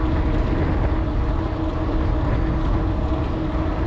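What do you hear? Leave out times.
Wind buffeting the microphone of a camera on a bicycle ridden steadily along asphalt at about 16 mph, with a steady hum beneath the rush.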